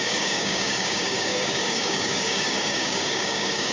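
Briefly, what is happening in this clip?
LMS Jubilee class 4-6-0 steam locomotive 45690 'Leander' standing in the platform, hissing steam steadily.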